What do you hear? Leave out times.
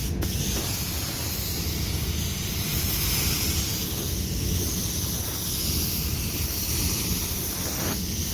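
Gravity-feed spray gun spraying clear coat: a steady, continuous hiss of compressed air and atomised lacquer.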